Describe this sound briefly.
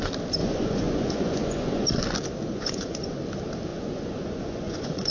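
Steady low wind rumble on an outdoor nest-camera microphone, with a few short scratching knocks.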